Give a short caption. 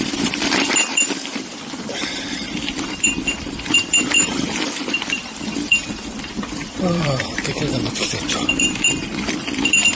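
A small metal bell on a bicycle jingling irregularly, shaken by the bumps of riding a rough dirt track. Short clinks come in clusters, with scattered knocks and a steady low hum of the ride underneath.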